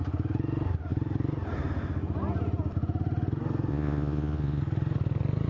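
Motorcycle engine running steadily close to the microphone, with a fast, even pulse and a brief dip about a second in.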